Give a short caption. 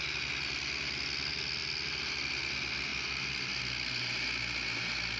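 Two diesel tractors, one a Belarus 510, running steadily under heavy load as they pull a loaded trolley in tandem, their exhaust blowing black smoke.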